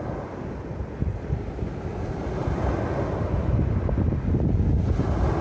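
Small sea waves breaking and washing over a pebble beach, with wind buffeting the microphone. A larger wave surges in near the end.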